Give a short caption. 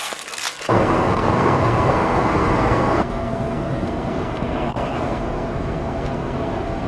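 Steady road and engine noise inside the cabin of a moving Lada car, with a faint whine that slowly rises in pitch as the car gathers speed.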